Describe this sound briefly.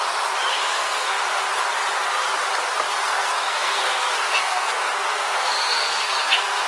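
Bees buzzing steadily in a dense, even hum, with a few short, faint bird chirps over it.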